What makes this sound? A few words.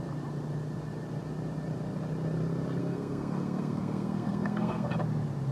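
engine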